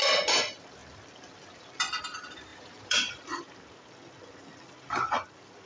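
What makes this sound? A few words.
pot stirring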